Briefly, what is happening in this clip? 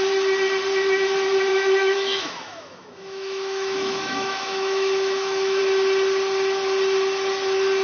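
Festool random orbital sander running steadily on a zelkova wood slab, a constant motor whine over the hiss of the abrasive pad on the wood.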